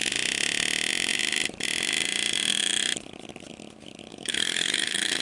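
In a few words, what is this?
power tool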